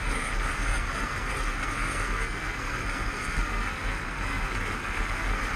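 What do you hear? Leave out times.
Motorcycle riding at dual-carriageway speed: steady wind rush on a helmet-mounted camera, with engine and road noise beneath.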